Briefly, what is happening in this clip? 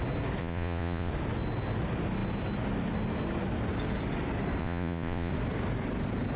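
Steady, loud road-traffic noise.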